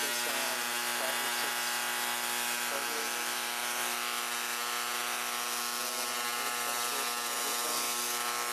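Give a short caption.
Chicago Electric ultrasonic cleaner running a cleaning cycle, a steady electric buzz with a hiss over it, as it works a varnished carburetor in degreaser solution.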